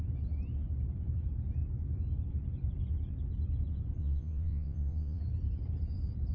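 Steady low outdoor rumble with faint, short bird chirps above it, more of them in the second half.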